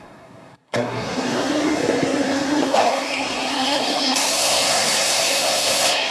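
Compound miter saw motor spinning up with a rising whine about half a second in, then the blade cutting down through a white oak deck beam, trimming it to length at an angle; the cut turns harsher and hissier a little after the middle.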